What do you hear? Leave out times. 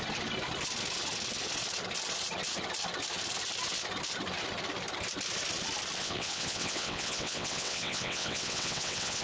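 MIG welder's arc crackling and hissing as it welds the sheet steel of a Ford Cortina Mk3 scuttle panel, a steady frying noise with irregular sharp pops through it.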